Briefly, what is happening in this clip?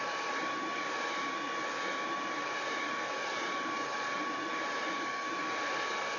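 Hand-held hair dryer blowing steadily, with a constant whine over its rushing air, used to dry freshly applied chalk paste.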